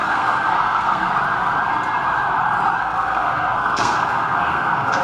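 A siren sounding continuously and loudly, with a sharp knock about three and a half seconds in.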